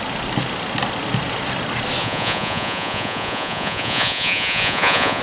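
Packaging being handled: faint rubbing and light taps, then a louder scraping rustle lasting under a second about three and a half seconds in, followed by a few light clicks.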